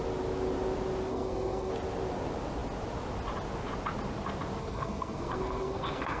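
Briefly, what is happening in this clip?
Small metal clicks of jewelry pliers and jump rings being handled: a few scattered ticks.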